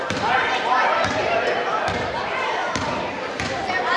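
Voices of children and spectators echoing in a gymnasium, with a basketball bouncing on the hardwood floor about five times, roughly once a second.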